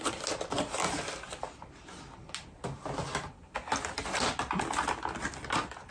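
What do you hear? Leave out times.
Irregular clicks and rustles of small plastic parts and a plastic packaging tray being handled while a vlogging kit is unpacked.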